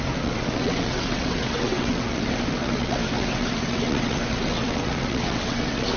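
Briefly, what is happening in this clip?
Steady running-water trickle from aquarium filters, under a constant electrical hum from the tank pumps.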